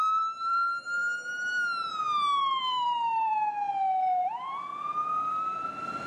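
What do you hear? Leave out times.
2004 Pierce Enforcer fire engine's diesel rumbling as it pulls out and accelerates.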